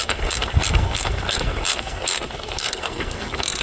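Ratchet wrench clicking in short bursts, about two or three a second, with a longer burst near the end, as it tightens a hose clamp on a rubber pipe connector.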